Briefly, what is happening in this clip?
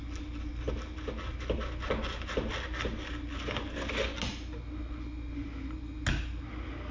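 Fillet knife scraping and cutting against a wooden cutting board while bluegill fillets are skinned: a run of short, uneven scrapes and taps, over a steady low hum.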